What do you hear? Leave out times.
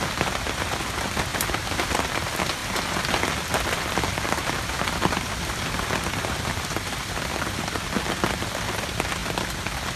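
Rain falling hard and steadily, a dense patter of many separate drops, loud enough to drown out the crackle of the campfire.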